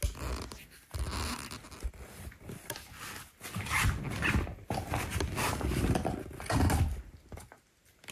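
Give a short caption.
A dog gnawing a lamb bone: irregular clusters of crunches and cracks as its teeth work on the bone.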